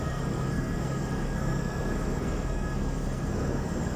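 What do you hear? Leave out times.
Helicopter in flight: a steady, loud drone of engine and rotor with a constant low hum and a few steady higher whining tones.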